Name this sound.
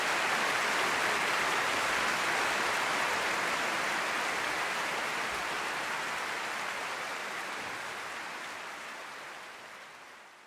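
audience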